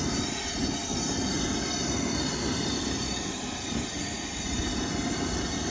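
Wind buffeting the microphone: a steady low rumble that wavers unevenly.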